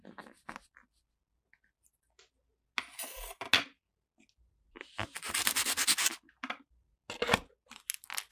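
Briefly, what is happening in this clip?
Kinetic sand being pressed and molded into bricks with a plastic brick mold: a run of short gritty rustles and crumbling sounds with sharp clicks and taps of the plastic mold.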